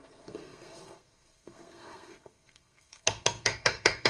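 A metal kitchen utensil knocking against a pot of hot pickling brine in a quick run of about eight clinks near the end, at roughly seven a second. Faint scraping and stirring come before it.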